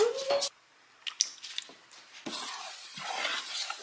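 Eggs cooking in a frying pan: a soft sizzle over the second half, with a few light knocks of a utensil against the pan and a couple of sharp clicks before it.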